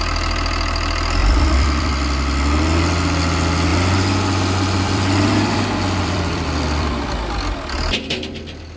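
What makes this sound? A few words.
diesel engine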